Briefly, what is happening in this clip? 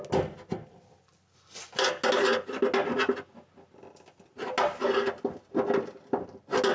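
A hand tool prying and scraping at the sheet-metal rim of an old electric cooktop set in a countertop, trying to work it free of the clips that hold it. It comes as groups of scrapes and clanks, and the metal top rings with each clank.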